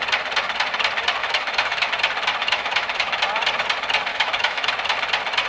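Tractor's diesel engine running with a fast, even clatter of several beats a second at a constant level.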